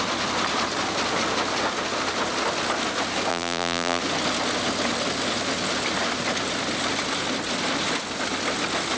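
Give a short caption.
Tractor engine running steadily as it pulls a grain binder cutting wheat.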